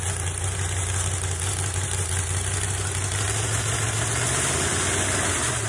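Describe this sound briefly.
388 small-block Chevrolet V8 with open upright exhaust stacks, running near idle in a garden-tractor rat rod as it drives slowly.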